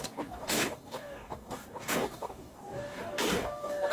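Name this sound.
rooster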